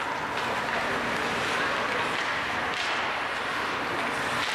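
Ice hockey game in an indoor rink: a steady wash of spectators' voices mixed with skates scraping the ice, with a few sharp clacks from sticks and puck.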